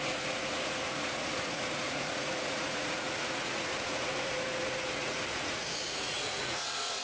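Stone bridge saw's diamond disc cutting through a stone slab under water, a steady grinding hiss with a steady hum that stops about five seconds in. The sound changes character near the end.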